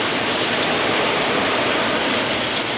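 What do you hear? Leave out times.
Steady tropical-storm rain, an even hiss with a few faint sharp drop ticks.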